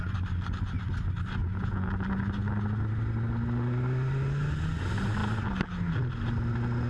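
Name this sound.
car engine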